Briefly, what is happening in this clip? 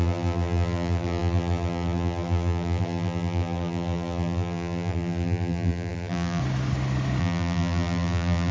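Yanmar CA300S rice combine harvester running steadily as it harvests, its diesel engine and threshing machinery giving a continuous hum.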